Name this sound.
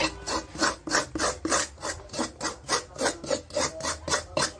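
spoon scraping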